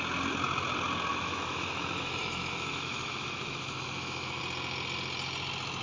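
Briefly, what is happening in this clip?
Farmtrac 60 diesel tractor engine working under load as it hauls a trolley heaped with sugarcane.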